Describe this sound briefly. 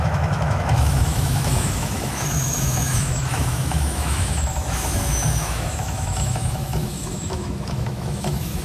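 The Mirage volcano show erupting: a deep, steady rumble under loud hissing rushes from its gas flame jets and water fountains. The hiss cuts out briefly a few times.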